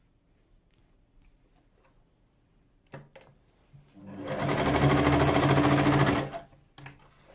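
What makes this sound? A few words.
sewing machine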